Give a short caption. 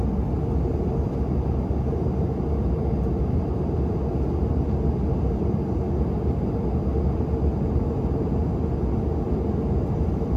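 Steady, low-pitched cabin noise inside a Bombardier CRJ-900 airliner in flight: the even drone of its two rear-mounted turbofan engines and the air rushing past the fuselage.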